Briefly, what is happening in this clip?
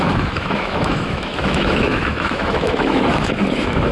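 Mountain bike riding a snowy forest singletrack: tyres rolling over snow with frequent short knocks and rattles from the bike over bumps, and wind buffeting the microphone.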